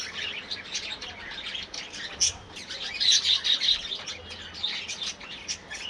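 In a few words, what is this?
budgerigar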